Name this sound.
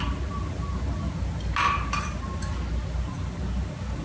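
kitchen utensil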